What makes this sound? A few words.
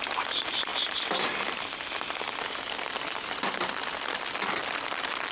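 frying food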